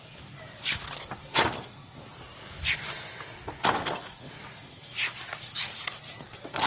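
Paper pages of a spiral-bound sketchbook rustling and being turned by hand: a series of short papery swishes about once a second, the loudest one near the end.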